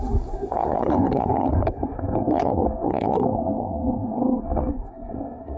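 Stream water gurgling and churning, heard muffled through an underwater camera, with a few sharp clicks along the way; it fades about five seconds in.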